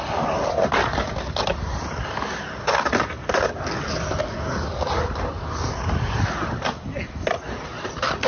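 Skateboard wheels rolling and carving on the concrete of a pool bowl with a steady rumble, broken by several sharp clacks of the board against the lip and coping, the loudest about two and a half seconds in and again near the end.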